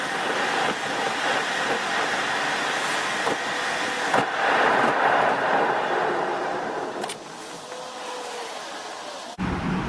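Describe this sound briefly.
Steady road and tyre noise inside the cabin of a Tesla electric car while it drives, with no engine sound.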